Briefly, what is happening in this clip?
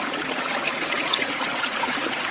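Aquarium filter's return water trickling and splashing steadily into the tank, with a fine crackle of small bubbles.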